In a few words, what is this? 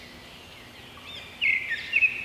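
bird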